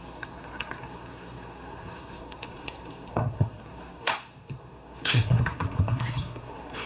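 Two sharp knocks about halfway through, then about a second of clattering handling noise from kitchen things being handled at the stove; near the end a cat meows once, a short falling call.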